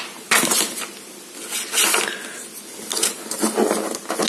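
Folded paper instruction leaflet rustling and crinkling in several short, irregular bursts as it is unfolded and handled.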